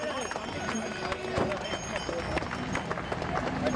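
Scattered hand clapping mixed with the chatter of a crowd of people standing close by.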